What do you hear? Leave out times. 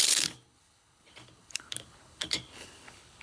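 Ryobi cordless drill/driver running in three short bursts, driving the mounting screws of a 7-way trailer socket tight. The first burst is the longest. Faint small clicks fall between the bursts.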